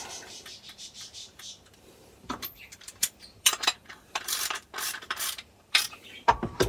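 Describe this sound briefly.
Metal tools and chainsaw parts being handled while a crankshaft installation jig is fitted to a Stihl MS460 crankcase.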